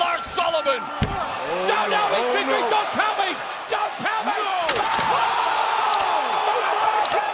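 Wrestlers' bodies slammed onto the ring canvas, with a heavy thud about a second in and a few sharper impacts later, over a steady din of arena voices yelling.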